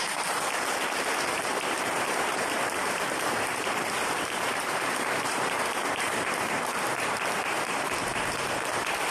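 Audience applauding steadily, a dense patter of many hands clapping that dies away near the end.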